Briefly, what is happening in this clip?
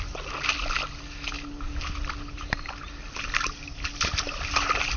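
Water splashing and sloshing in shallow river water, in irregular bursts.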